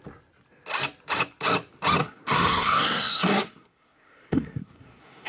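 Drill driving screws into the lumber of a beam: four quick trigger pulses, then one longer run of about a second with the motor pitch rising. A knock about four seconds in, and another short burst of the drill after it.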